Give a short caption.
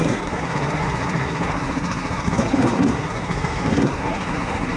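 Go-kart engines idling steadily.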